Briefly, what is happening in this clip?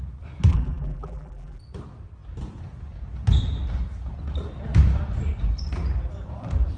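Basketball dribbled on a hardwood gym floor.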